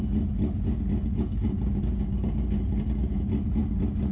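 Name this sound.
engine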